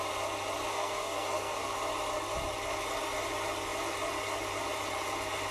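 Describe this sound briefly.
Mini lathe running steadily, its motor and gearing humming, while a cutting tool turns an aluminium part; a faint whine comes and goes, with a few brief low thumps.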